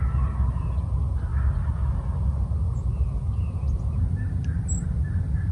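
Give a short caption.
Several short, harsh bird calls, a few at a time.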